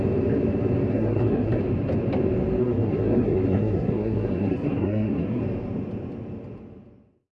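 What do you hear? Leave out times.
Excavator engine and hydraulics running steadily at working revs, heard from inside the cab.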